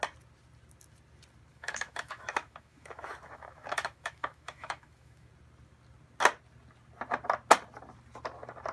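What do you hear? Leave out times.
Hard plastic dog puzzle toys clicking and clattering as a dog noses at the sliding pieces for treats and a hand resets them: irregular sharp clicks and knocks with a few short scraping rubs.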